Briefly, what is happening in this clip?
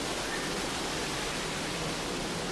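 Waterfall pouring down a rock face, heard from right beside it.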